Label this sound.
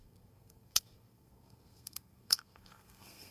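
scissors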